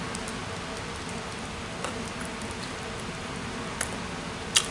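A few faint, sharp crunches, about two seconds in and twice near the end, over quiet room tone: biting and chewing a crisp triple-dipped chocolate malt milk ball.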